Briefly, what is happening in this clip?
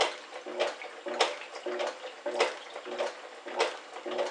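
Top-loading washing machine in its wash cycle: the motor drives the pulsator back and forth in a steady rhythm with water sloshing in the tub.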